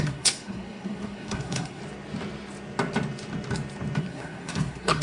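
Scattered plastic clicks and knocks as the frame of a concealed cistern's flush panel is pulled and worked loose with a screwdriver, the sharpest click about half a second in and a cluster near the end.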